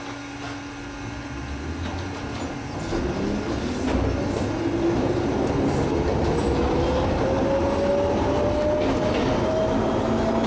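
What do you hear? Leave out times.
Gakunan Railway electric train pulling away.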